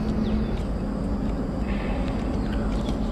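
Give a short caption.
Steady low outdoor background noise with a few brief, sharp animal calls or chirps.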